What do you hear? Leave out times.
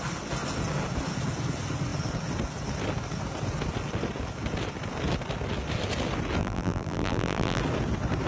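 Helicopter running close by: a steady, heavy rotor and engine noise.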